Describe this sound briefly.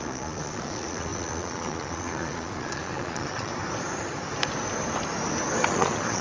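Insects chirring in one steady high-pitched tone that wavers slightly, over a faint outdoor hum.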